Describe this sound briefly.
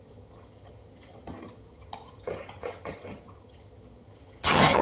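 A power screwdriver driving screws into wood in two runs of short, loud bursts, several in a row.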